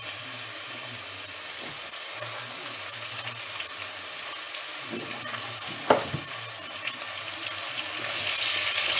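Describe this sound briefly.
Minced meat frying and sizzling in a steel pot, stirred with a wooden spoon that knocks against the pot now and then.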